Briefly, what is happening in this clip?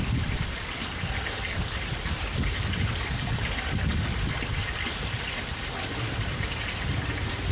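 Water trickling and splashing steadily from a small cement garden aquarium's waterfall.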